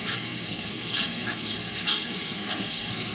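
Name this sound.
birds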